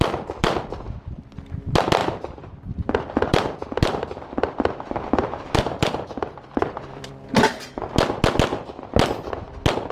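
Semi-automatic pistol firing a string of shots, many in quick pairs, with short pauses between groups.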